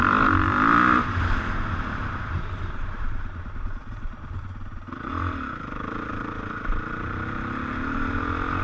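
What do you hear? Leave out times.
Dirt bike engine revving up and down as it is ridden over bumpy grass, heard from a helmet-mounted camera, with a few knocks and rattles from the bike.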